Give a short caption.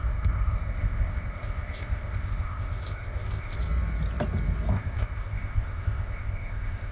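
Steady low hum with a faint whine above it, under scattered small clicks and rustles of a plastic wiring connector and wires being handled.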